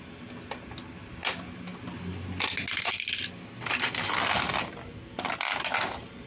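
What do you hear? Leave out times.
Plastic toy car pushed and handled on a hard floor: clicking and rattling from its plastic body and wheels.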